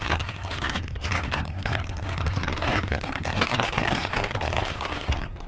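Clear plastic zip bag crinkling and rustling as hands handle it and work a triangular metal bracket out of it.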